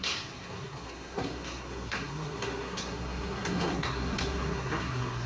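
About eight sharp clicks and taps, sparse and irregular, over a faint low hum in the middle.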